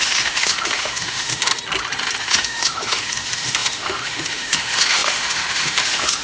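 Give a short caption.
Motor-driven AmmoBot MK1 automated reloading press loading 9mm Luger cartridges at production speed, close to 1700 rounds an hour. It makes a steady clatter of rapid mechanical clicks and metallic clinks.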